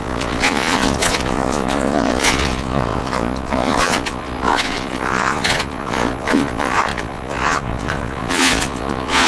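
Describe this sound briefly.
Irregular scraping and rubbing strokes on rock, with small knocks, as small sea snails are scraped off a boulder into a bucket.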